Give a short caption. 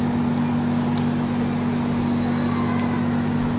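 Steady electric hum of a large drum floor fan running, with a constant low drone.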